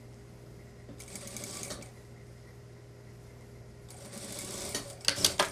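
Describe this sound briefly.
Industrial lockstitch sewing machine stitching a jumper seam in three short runs, the last one the longest and ending in a few loud clacks, over a steady low hum.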